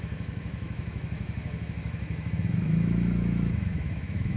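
A motor vehicle's engine running close by with a steady, rapid low pulse, getting louder about halfway through.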